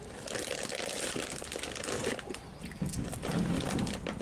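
A crinkling rustle, like plastic being handled, for about two seconds, followed by lighter scattered clicks and rustles.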